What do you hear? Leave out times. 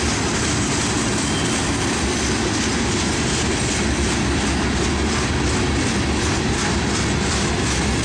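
Loaded Herzog ballast hopper cars rolling past: a steady rumble and clickety-clack of steel wheels over the rail.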